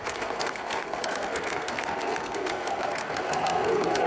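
Football fans applauding in a stadium stand: sharp close hand claps over the steady noise of a clapping crowd.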